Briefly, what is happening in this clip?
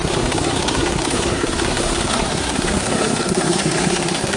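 Diesel locomotive engine running under power, growing louder as it approaches and passes, with a high steady whine over the rumble.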